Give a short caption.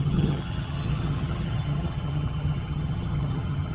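Royal Enfield Continental GT 650's parallel-twin engine idling at a standstill in heavy traffic.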